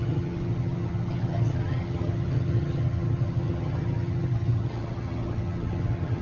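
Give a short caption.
Steady low mechanical hum inside a Ngong Ping 360 gondola cabin as it runs into the cable car terminal, from the station's drive machinery and cabin-handling equipment.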